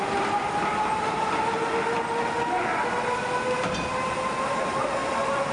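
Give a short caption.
Hand-cranked exhibit machinery whirring and rattling, with a whine that rises slowly as the wheel is turned.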